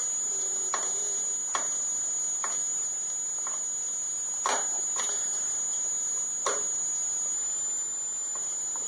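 Flat-blade screwdriver tightening a slotted grip screw into an AR-15 lower receiver through a polymer pistol grip. It makes about nine scattered faint clicks as the blade works in the slot, the two loudest near the middle, while the screw grows snug and harder to turn. A steady high-pitched whine sits underneath.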